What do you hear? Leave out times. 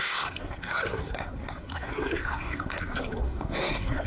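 Water sloshing and gurgling.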